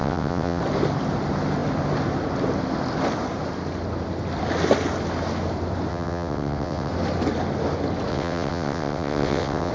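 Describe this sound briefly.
Wind buffeting the microphone and harbour water lapping, over a steady low drone of ship engines.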